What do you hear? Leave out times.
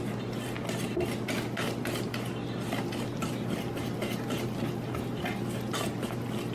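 Wire whisk beating cornbread batter in a stainless steel mixing bowl, its wires clicking and scraping against the metal.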